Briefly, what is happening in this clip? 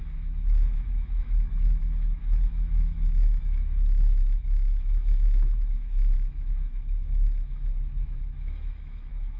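Wind buffeting the microphone aboard a sailboat underway: a steady low rumble that rises and falls, with the rush of water along the hull.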